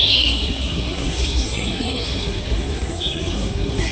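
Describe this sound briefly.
A chorus of many birds chirping and calling together without a break, over steady low background noise.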